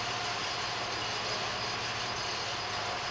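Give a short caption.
Mobile crane's diesel engine running steadily as it powers the lift of a heavy load.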